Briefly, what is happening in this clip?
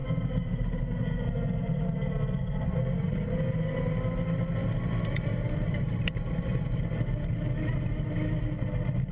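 Can-Am Commander UTV's V-twin engine running under load, its note rising and falling again and again as the throttle changes, over a steady heavy low rumble of road and wind noise picked up under the body by the wheel.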